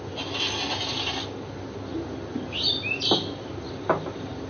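A bird chirps a few quick falling notes about three seconds in, over a faint hiss, with a short hissy rustle near the start and a few light clicks.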